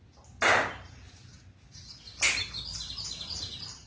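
A man whispering a short phrase, heard as two brief breathy bursts: one about half a second in, the other about two and a half seconds in.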